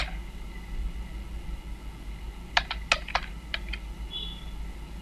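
Typing on a computer keyboard: a single keystroke just after the start, then a quick run of about six keystrokes around three seconds in, entering a CSS font name.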